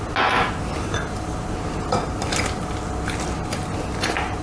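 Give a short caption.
A spatula stirring thick butter and cream cheese frosting in a glass bowl, with irregular soft knocks and scrapes against the glass.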